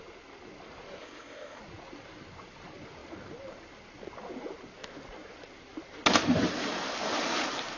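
A cliff jumper hitting the river: a sudden loud splash about five and a half seconds in, with the rush of spray trailing off over the next two seconds.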